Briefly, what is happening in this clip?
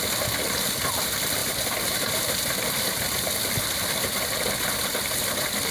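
Small waterfall splashing steadily into a shallow rock pool, an even rushing hiss of falling water.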